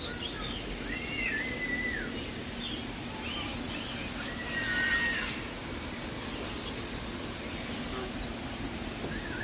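Parrots calling in an aviary: three clear whistled calls about four seconds apart, each rising, holding a level pitch, then dropping, over scattered higher chirps.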